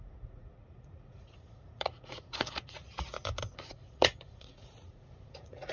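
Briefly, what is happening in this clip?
A small cardboard gift box is handled, unsealed and opened by hand.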